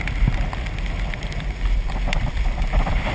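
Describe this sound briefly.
Recumbent trike's tyres rolling through slush and churned snow, a steady rushing rumble with wind on the microphone. A few louder bursts stand out.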